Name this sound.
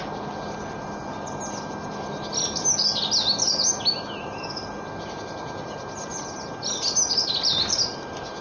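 songbird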